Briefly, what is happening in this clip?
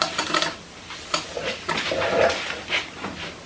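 Light metal clicks and scrapes of a threaded mounting rod being turned by hand into the underside of a sewing-machine flatbed table.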